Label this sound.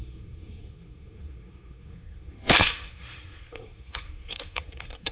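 air pistol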